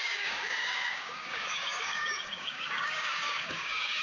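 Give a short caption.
Many birds calling over one another in an early-morning chorus.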